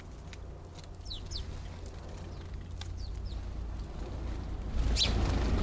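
House sparrows chirping at a seed feeder: a few short, falling chirps, with light ticks and taps. About five seconds in, a louder chirp and a rush of wing noise come as one sparrow flies up close.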